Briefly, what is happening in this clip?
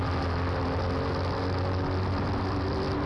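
Motorcycle engines running as the bikes ride along a street, a loud, steady low drone with a slight rise and fall in pitch.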